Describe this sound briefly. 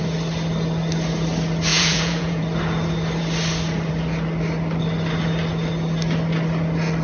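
Mini fiber laser marking machine running: a steady low hum over an even fan-like noise, with two brief hisses.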